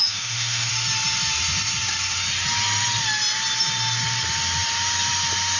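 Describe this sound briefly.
Die grinder spinning a half-inch Saburrtooth carbide flame bit, cutting and shaping wood with a high whine over a rasping hiss.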